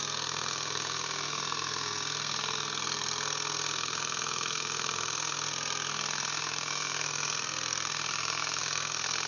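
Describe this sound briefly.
PM Research Peanut Rider Stirling engine running at a steady speed: a continuous mechanical running sound with steady tones.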